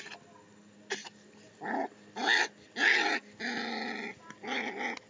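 Two puppies growling and yipping as they wrestle. After a quieter start there is a string of short growls from about one and a half seconds in, with one longer growl near the middle.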